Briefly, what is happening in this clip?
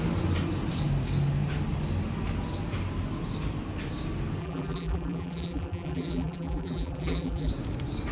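Hands handling a smartwatch and its packaging: scattered small clicks, rustles and short high squeaks of material rubbing, over a low hum.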